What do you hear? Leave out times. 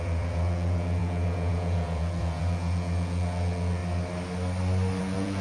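A de Havilland Canada Twin Otter's twin PT6A turboprop engines running on the ground.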